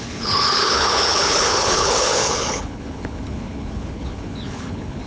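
A single long breathy hiss of about two seconds, starting about half a second in and fading out.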